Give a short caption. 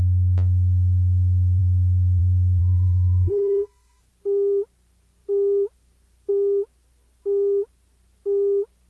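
Tape leader audio.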